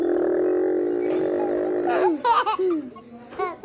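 A voice holds one long steady note for about two seconds, then breaks into laughter in two short bursts.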